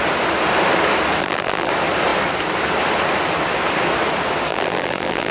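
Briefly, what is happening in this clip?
Heavy thunderstorm rain pouring down steadily, an even hiss of downpour through the trees.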